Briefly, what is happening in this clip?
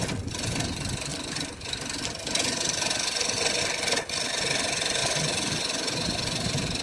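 Wood lathe spinning a large wooden blank while a hand-held flat turning chisel cuts it: a steady rasping, scraping cut over the lathe's running, with a few brief dropouts.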